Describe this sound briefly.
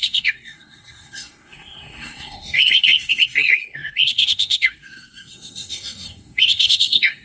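Oriental magpie-robin singing loudly in repeated bursts.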